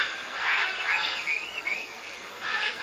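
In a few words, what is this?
animal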